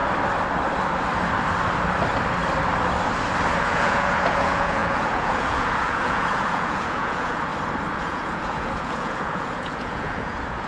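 Road traffic passing on the bridge: a steady rush of vehicles with a faint engine hum in the first half, easing off slightly toward the end.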